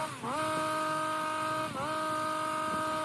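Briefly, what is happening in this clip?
Stihl HS 82T two-stroke petrol hedge trimmer idling.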